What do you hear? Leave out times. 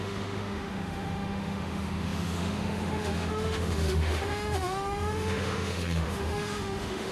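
SAB Goblin 700 radio-controlled helicopter flying 3D aerobatics: a steady whine from its motor and spinning rotor blades.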